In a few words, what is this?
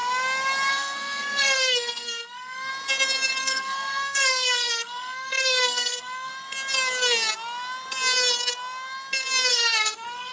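electric planer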